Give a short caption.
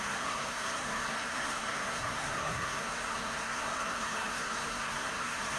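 Steady background hiss with a low hum, even in level and without any distinct event.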